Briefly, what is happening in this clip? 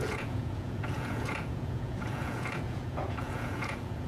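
Drip coffee maker brewing into a glass carafe.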